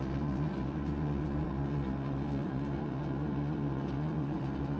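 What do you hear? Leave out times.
Robotic pulse MIG welding arc on galvanized steel sheet.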